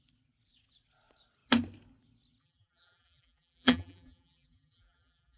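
Sledgehammer blows on a steel wedge set in a log to split it: two sharp metallic strikes about two seconds apart, each with a brief ring. Birds chirp faintly between them.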